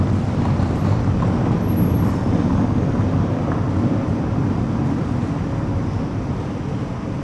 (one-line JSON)
{"title": "Pl. de la Minoterie, Molenbeek-Saint-Jean, Belgique - Rec du matin", "date": "2022-06-30 08:20:00", "description": "Between traffic noise and small birds. A soundscape. Record with : Zoom H8.", "latitude": "50.86", "longitude": "4.34", "altitude": "18", "timezone": "Europe/Brussels"}